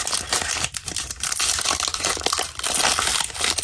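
Foil wrapper of a Pokémon trading-card booster pack crinkling and tearing as it is pulled open by hand: a quick, irregular run of crackles.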